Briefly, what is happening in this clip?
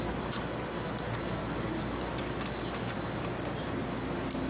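Light metal clicks and taps of rocker arms being set into place on the open cylinder head of a 2007 Kawasaki Ninja 250: about seven sharp, separate clicks spread through, over a steady background hiss.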